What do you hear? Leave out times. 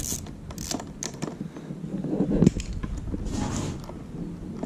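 Quarter-inch ratchet clicking in short runs of rapid ticks as it backs out an 8mm bolt holding the steering-wheel airbag, with some handling knocks.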